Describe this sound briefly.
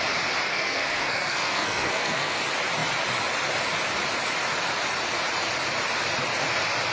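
Storm squall: strong wind and heavy rain in a loud, steady rush, with wind buffeting the microphone.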